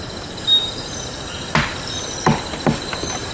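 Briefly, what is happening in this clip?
Rainforest ambience.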